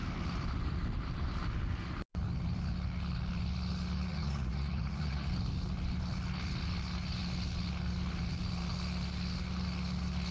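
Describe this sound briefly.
John Deere 7810's six-cylinder diesel engine running steadily under load, pulling a spring-tine cultivator through the soil.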